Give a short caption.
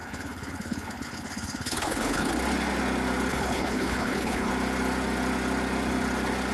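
Woodland Mills HM122 sawmill's 7 hp Kohler single-cylinder engine running.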